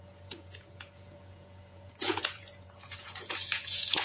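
Scissors snipping a few times at the plastic shrink wrap of a phone box, then the wrap crinkling and tearing as it is pulled off, growing louder near the end.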